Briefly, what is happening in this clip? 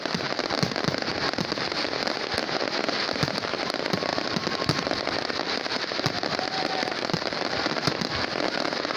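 Aerial fireworks display: a dense, unbroken barrage of shell bursts and crackling, many going off at once, with no pause throughout.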